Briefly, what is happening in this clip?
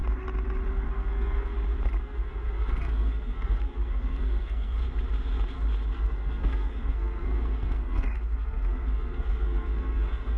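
Heavy, continuous wind buffeting on the camera microphone mixed with tyre rumble from a mountain bike rolling fast on tarmac.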